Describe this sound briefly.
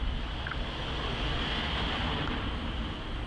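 Steady low outdoor rumble.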